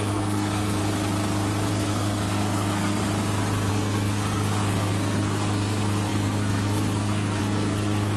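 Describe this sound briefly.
Multi-purpose chopper/shredder machine running steadily under load, shredding leafy green branches fed into its hopper: a loud, even mechanical drone with a strong low hum.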